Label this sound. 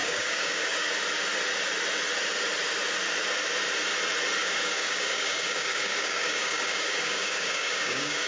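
hair dryer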